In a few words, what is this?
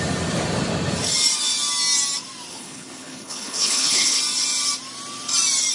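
cloth rubbing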